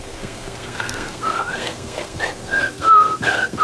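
A person whistling a short run of about eight notes, some sliding upward, starting about a second in.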